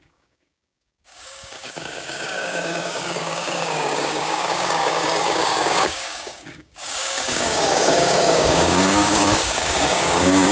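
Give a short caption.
A 21-volt NaTiddy 6-inch brushless cordless mini chainsaw cutting through a two-by-four board.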